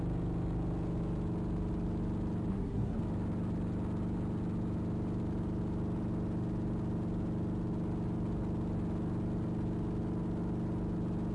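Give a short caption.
Piston-engine helicopter in cruise heard from inside the cabin: the engine and rotor drone steadily and loudly.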